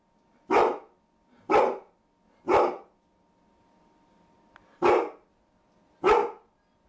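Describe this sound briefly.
An Akita barking.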